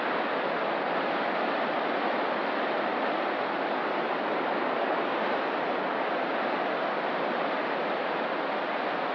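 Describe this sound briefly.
Ocean surf washing continuously as a steady hiss, rising and falling only slightly in level.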